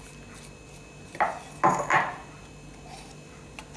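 A small wooden spoon knocking and scraping against a ceramic mug as a thick cream is stirred and scooped out: three sharp knocks with a short ring, about a second and a half to two seconds in, among a few faint clicks.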